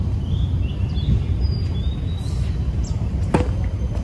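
A tennis ball bounced once on a hard court, a sharp single smack about three and a half seconds in. Birds chirp high and faintly over a steady low outdoor rumble.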